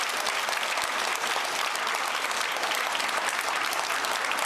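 Large concert audience applauding, a dense, steady patter of many hands clapping.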